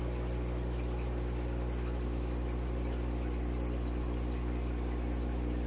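Steady electrical hum with several low pitches held constant, and a faint high whine above it that pulses evenly several times a second; nothing else happens.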